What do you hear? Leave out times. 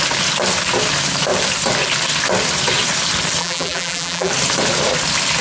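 Green and red bell pepper strips sizzling in hot oil in a non-stick wok, with a steady hiss, while a spatula stirs them and taps and scrapes against the pan at irregular intervals.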